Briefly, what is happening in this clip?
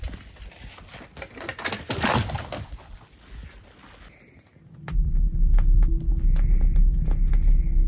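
Footsteps crunching and rustling through dry brush and twigs.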